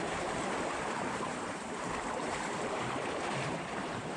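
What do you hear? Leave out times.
Wind buffeting the microphone in gusts, over choppy water washing against the breakwall's rocks.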